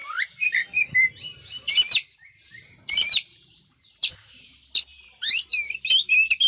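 Caged oriental magpie-robin (kacer) singing loudly: a fast, varied run of whistled and sweeping notes broken by two harsh rasping bursts about two and three seconds in, in the full-isian style packed with imitated calls.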